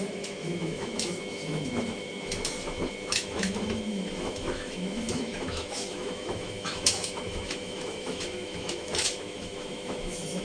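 Front-loading washing machine running, a steady motor hum and whine as the drum turns the laundry. Scattered clicks and taps come over it, the sharpest about 3.2, 6.5 and 8.5 seconds in.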